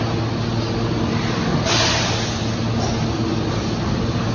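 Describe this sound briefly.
PET preform injection moulding machine running with its take-out robot.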